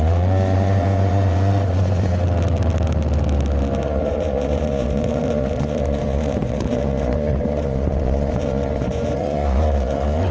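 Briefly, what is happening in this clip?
Small motorbike engine running under way, its pitch climbing as it accelerates and dropping as it eases off, several times over.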